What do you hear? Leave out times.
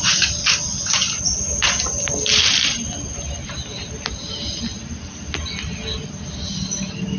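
Insects chirring in a steady, high-pitched drone, with a dozen or so short sharp clicks scattered through it.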